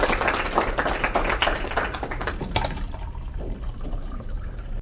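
Audience applauding at the end of a reading; the clapping thins and dies down about two and a half seconds in.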